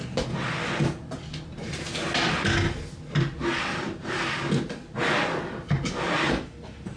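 Rummaging through things in a closet while hunting for a box: a series of irregular knocks and thumps, the loudest a little under three seconds in, with stretches of rustling between them as items are shifted about.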